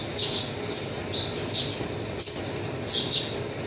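Small birds chirping: short, high chirps repeating about once or twice a second, one of them louder than the rest about halfway through, over a low steady background hum.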